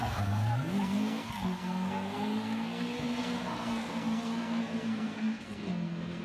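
Classic rally car's engine at full throttle as it slides sideways through a wet corner and accelerates away. The pitch climbs about half a second in, holds high, then drops near the end.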